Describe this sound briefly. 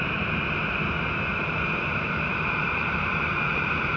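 Steady roar of a four-engine Boeing 747's jet engines at takeoff power, mixed with a road vehicle's low rumble.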